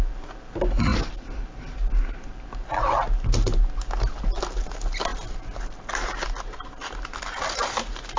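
Gloved hands opening a sealed trading-card hobby box and unwrapping a plastic-wrapped pack from inside it: cellophane crinkling and tearing, with cardboard rustling and light clicks and taps in short irregular bursts.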